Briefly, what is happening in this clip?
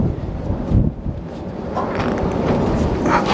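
A man grunting and breathing hard as he heaves on a long-handled socket wrench, tightening the anchor winch's mounting nuts from under the deck, with knocks of the metal tool.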